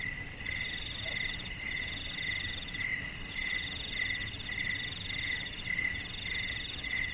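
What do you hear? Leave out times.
A chorus of night insects, crickets among them, calling steadily.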